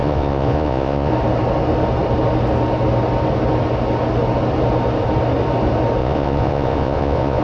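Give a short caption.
Steady, unbroken noise from the cooling fans of lab test instruments, with a low hum and a faint high steady tone running through it.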